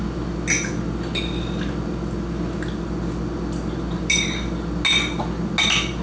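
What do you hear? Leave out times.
A metal fork clinking against a ceramic dinner plate: about seven sharp, ringing clinks scattered through, over a steady low hum.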